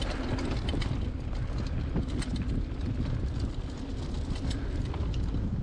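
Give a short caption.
Wind buffeting the microphone of a handlebar-mounted camera as a mountain bike rolls fast down a dirt trail, with tyre noise on the dirt and scattered clicks and rattles from the bike.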